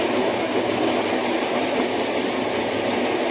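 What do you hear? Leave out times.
Passenger train running along the line, heard from inside the carriage by an open door: steady running noise of the wheels on the rails.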